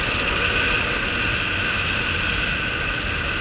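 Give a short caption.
Airflow rushing over the camera microphone of a paraglider in flight.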